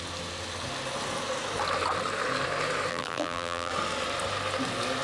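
Water poured from steel tumblers into a pressure cooker of rice and fried masala, a steady splashing pour that grows a little louder, with a couple of light metal clinks.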